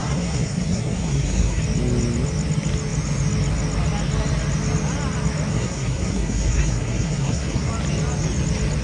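Sound of a light-and-sound show heard from the crowd: a steady low din with faint scattered voices, a thin steady tone, and a fast, even, high-pitched pulsing throughout.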